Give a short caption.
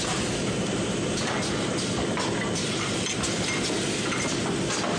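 Paper overwrapping machine running: a steady mechanical hum with continual clattering and clicking from its moving parts as reams of A4 paper are fed through and wrapped.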